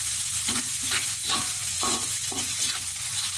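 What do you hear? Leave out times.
Garlic, shallots and spring onion sizzling in margarine in a wok, with a steady hiss, while a plastic spatula stirs them, scraping and tapping against the pan many times.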